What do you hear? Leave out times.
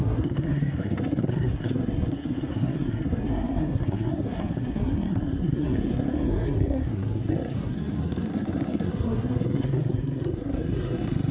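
KTM EXC-F 250 dirt bike's single-cylinder four-stroke engine running close and loud, its revs rising and falling repeatedly as the bike works over rough ground.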